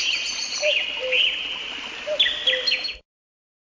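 Birds chirping and calling over a steady high hiss, with short repeated lower notes among the chirps; the sound cuts off suddenly a little over three seconds in.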